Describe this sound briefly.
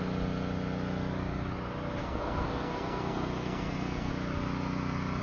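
Small gas engine of a pressure washer running steadily.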